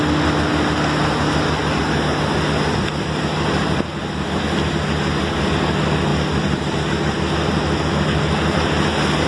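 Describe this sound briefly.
A boat's engine running steadily, a low hum, under the rush of water breaking along the hull as it moves at speed.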